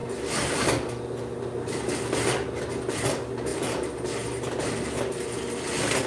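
Sheer fabric and horsehair braid rustling as they are handled and guided at the sewing machine, several brief rustles over a faint steady hum.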